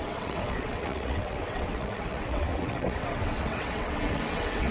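Heavy diesel machinery running with a steady low rumble, with a couple of short knocks, the loudest near the end.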